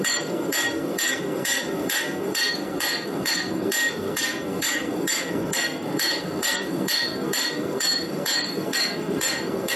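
Blacksmith's hammer striking red-hot mild steel flat bar on an anvil in a steady rhythm, about two blows a second, each with a short metallic ring. The rounding end of the hammer is spreading out the petals of a rolled-rose blank.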